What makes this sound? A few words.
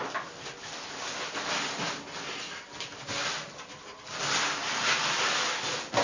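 gift box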